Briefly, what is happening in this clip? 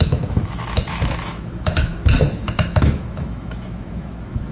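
Electric hand mixer running, its beaters whipping whipped topping into a cream cheese and peanut butter mixture in a glass bowl.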